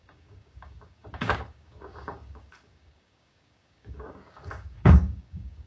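A NOCO GENIUS5 battery charger and its cable being handled and the cable unwound: scattered knocks and rustles, with one sharp thump about five seconds in.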